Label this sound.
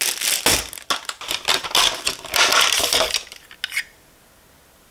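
knife chopping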